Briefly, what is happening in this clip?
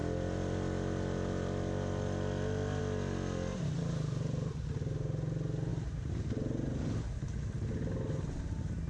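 ATV engine running and revving through a muddy creek.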